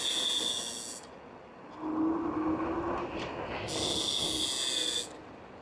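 Front disc brake of a MaxFun 10 Pro electric scooter squealing twice, each a high steady squeal of about a second and a half, as the brake is applied while riding to bed in its new pads. It is the front brake that squeaks. A lower hum and road noise run between the squeals.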